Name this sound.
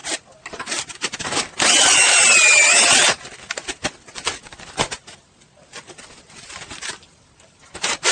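power drill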